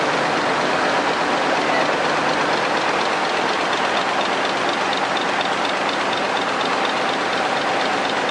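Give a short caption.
Air jet weaving looms running at full speed: a loud, steady clatter and hiss of machinery.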